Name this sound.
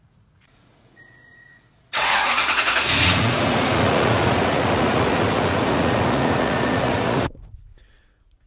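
truck engine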